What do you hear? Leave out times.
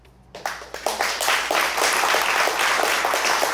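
A short hush.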